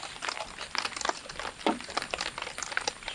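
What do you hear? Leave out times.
Close-up handling noises: irregular light clicks, ticks and crinkling.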